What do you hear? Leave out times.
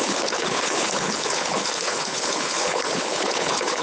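Footsteps crunching irregularly on a gravelly forest path, a dense crackle of short clicks with no clear beat.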